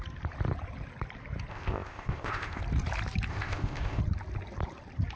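Cast net being hauled in through shallow river water: water sloshing and dripping from the mesh, with scattered light knocks and clicks.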